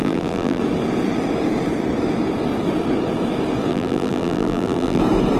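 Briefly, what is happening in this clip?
Mini kitchen blowtorch burning with a steady flame, played over sugar-topped peach halves to melt and caramelize the sugar into a crust.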